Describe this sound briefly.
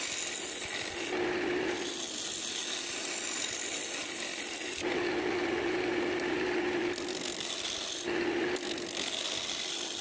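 A cherry branch spinning on a wood lathe while a hand-held turning chisel cuts along its surface.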